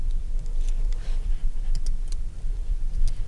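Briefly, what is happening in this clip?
Computer mouse clicks, irregular and spaced out, over a steady low electrical hum.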